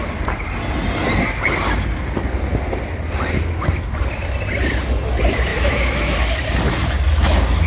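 Electric RC monster truck running on a gravel track at a distance, its motor and tyres faint, growing louder near the end as it comes closer.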